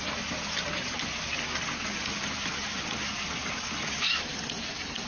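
A steady rushing background noise with scattered faint clicks and smacks of people chewing grilled pork ribs, and one short louder rustling burst about four and a half seconds in.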